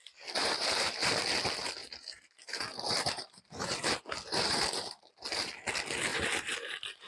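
Clear plastic packaging bag crinkling and rustling in irregular bursts as a garment is unwrapped and pulled out of it, stopping about a second before the end.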